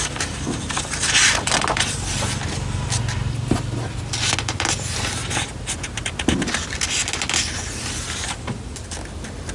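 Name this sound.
book pages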